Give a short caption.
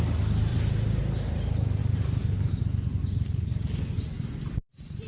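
Birds calling: a run of short, high, falling chirps over a low rumbling background noise.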